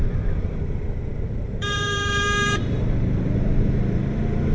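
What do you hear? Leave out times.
Motorcycle engine running on the move with wind and road noise on the mic.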